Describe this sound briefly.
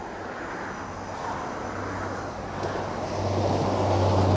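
Diesel multiple unit passenger train approaching along the line, its engine hum and wheel noise growing louder as it draws near.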